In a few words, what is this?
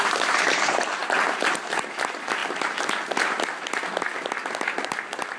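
applause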